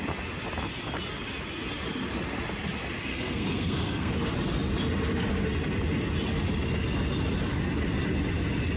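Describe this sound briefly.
Enclosed autorack freight cars rolling past close by.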